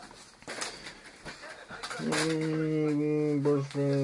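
Trading cards rustling and clicking softly as a stack is thumbed through by hand. About two seconds in, a man gives a long, level hummed "mmm" while looking through them, held for nearly two seconds.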